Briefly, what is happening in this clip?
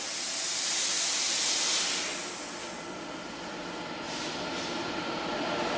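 CNC plasma cutting torch on a light aluminium gantry cutting machine, a steady hiss as the arc cuts through metal plate.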